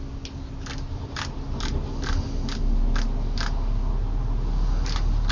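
Torque wrench clicking on the cylinder head bolts of a Ford 3.0 L pushrod V6 during the final tightening step of the head-bolt sequence: a run of sharp clicks about two a second, a pause, then more clicks near the end.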